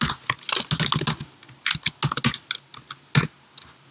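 Typing on a computer keyboard: a quick run of keystrokes in the first second and a half, then a few scattered keystrokes with gaps between them.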